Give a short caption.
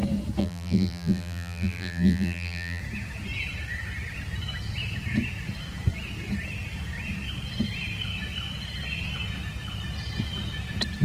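Birds chirping repeatedly over a steady low outdoor rumble.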